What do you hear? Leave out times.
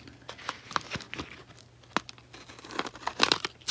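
A Zippo lighter's retail packaging being cut and pulled open by gloved hands.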